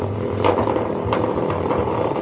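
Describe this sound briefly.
Small vibrating bug toys, cheap Hexbug Nano knock-offs, buzzing steadily as they skitter about inside a plastic laundry basket. Scattered sharp ticks and knocks sound against the plastic.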